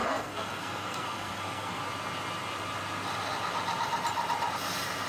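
Lathe turning 316 stainless steel hollow bar at 440 RPM while a boring bar roughs out the bore, 1 mm a pass on an aggressive feed. The steady machining noise starts suddenly at the very beginning.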